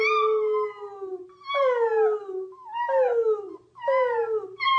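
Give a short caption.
A puppy howling in a run of about nine high-pitched cries, each starting high and sliding down in pitch, two of them drawn out longer than the rest.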